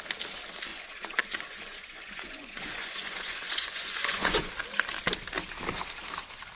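Rustling and crackling of dry leaves and twigs on a forest trail, with many small clicks.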